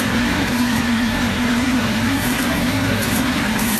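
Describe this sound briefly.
A steady low hum runs throughout. Over it come faint, scattered light clinks and rustles of thin metal jewelry chains being handled and untangled by hand.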